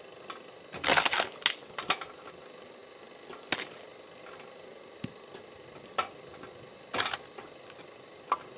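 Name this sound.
log splitter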